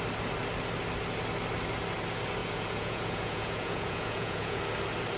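Rebuilt Dodge Charger 2.7L V6 idling steadily and evenly, described as idling beautifully, a sign that the rebuild runs right on first start.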